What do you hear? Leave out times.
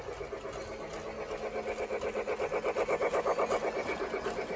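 Polar Express toy train running around its track, its motor and wheels making a steady, evenly pulsing clatter.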